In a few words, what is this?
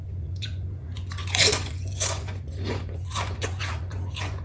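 chip crunching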